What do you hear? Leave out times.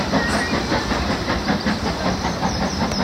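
Distant BR Class 4MT steam locomotive working.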